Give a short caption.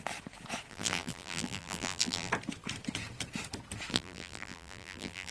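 A flying fox (Pteropus fruit bat) eating chopped fruit from a bowl.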